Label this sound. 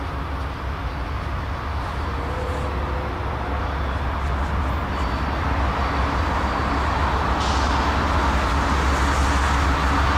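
diesel locomotive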